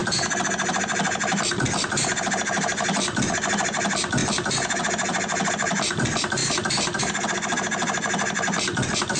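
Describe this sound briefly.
Quarter-scale air-cooled Domestic side-shaft hit-and-miss engine running.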